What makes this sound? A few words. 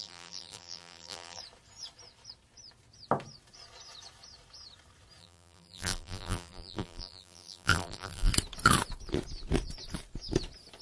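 chicks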